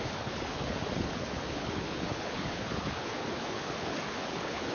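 Sea surf breaking and washing up on a sandy beach: a steady rushing noise.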